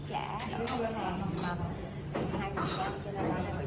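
Spoons and bowls clinking at a dining table: a handful of short, sharp clinks spread through, over background chatter.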